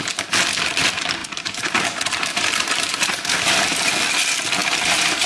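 Plastic potato-chip bag being opened and crinkled, with the chips pouring out and clattering into a bowl: a steady crackle of many small clicks.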